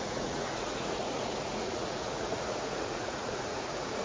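A small wild trout stream running steadily: an even, unbroken rush of flowing water.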